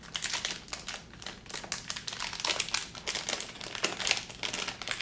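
A small plastic packaging bag crinkling as hands squeeze and work it open, a continuous irregular crackle.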